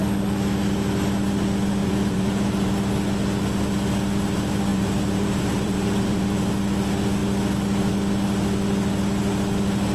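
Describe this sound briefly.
Large 1250 kVA diesel generator set running steadily close by, a loud unchanging engine hum.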